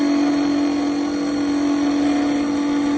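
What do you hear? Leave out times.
WS-L1530S CNC wood lathe turning a wooden spindle: a steady machine hum with one strong, unbroken tone, and the rushing noise of the cutting tool shaving the spinning wood, swelling and easing a little as the cut moves along the profile.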